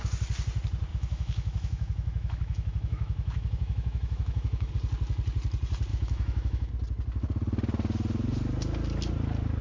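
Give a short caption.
Honda ATV engine running on a trail ride.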